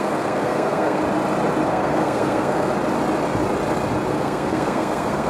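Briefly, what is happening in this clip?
Distant freight train approaching: the steady drone of its GE diesel locomotives.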